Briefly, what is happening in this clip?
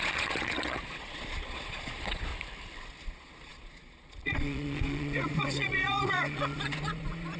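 Towing motorboat's engine droning steadily, its pitch stepping down and back up as the throttle changes, with water rushing under a towed tube.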